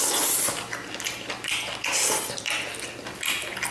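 Someone eating a mouthful of stir-fried pork liver with rice: a loud wet mouth sound as the bite goes in, then chewing with scattered short clicks and smacks.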